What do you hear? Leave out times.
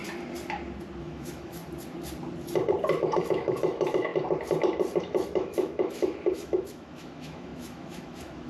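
Stainless steel Rex Ambassador adjustable safety razor scraping through lathered stubble on the chin.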